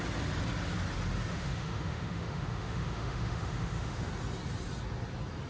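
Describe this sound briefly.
Belanger tunnel car wash equipment spraying water onto a car, heard from inside the cabin.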